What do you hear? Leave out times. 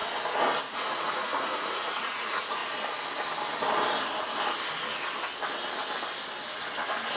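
CNC plasma cutter torch cutting 14-gauge sheet steel at 30 PSI of air: a loud, continuous hiss and crackle of the plasma arc and air jet, swelling and easing as the torch traces the pattern.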